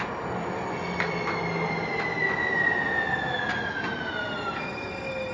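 A train rolling slowly past with a high wheel squeal that glides slowly down in pitch and then switches to a different steady squeal near the end. Over it come pairs of sharp clicks as the wheels of each truck cross a rail joint.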